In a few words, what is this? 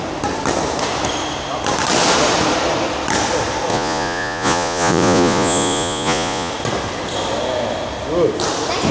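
badminton racket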